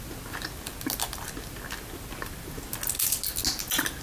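Boiled crawfish shell being cracked and peeled by hand: a few faint clicks, then a burst of sharp crackling about three seconds in.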